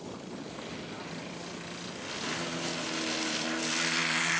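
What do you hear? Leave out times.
Petrol engine (GP 123) of a large RC Extra aerobatic model plane going to full throttle for takeoff.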